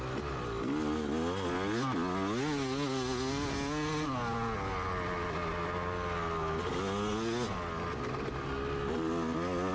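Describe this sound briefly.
Yamaha YZ250 two-stroke motocross bike being ridden hard. The engine revs up and drops back again and again as the throttle is opened and closed.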